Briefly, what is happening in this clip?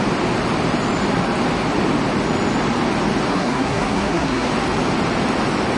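Steady rush of air from a hot air rework nozzle heating the solder of a surface-mount LED on an LED display module, so the LED can be removed or set in place.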